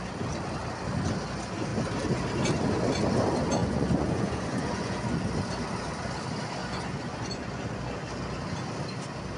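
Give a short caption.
Steady engine and road rumble of vehicles moving slowly, with a loaded cargo truck running just ahead.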